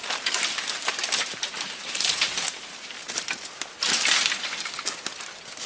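Dry dead mimosa sticks and stems cracking and snapping as they are broken and trampled, a dense run of sharp cracks with louder bursts of snapping about two and a half seconds in and again near four and a half seconds in.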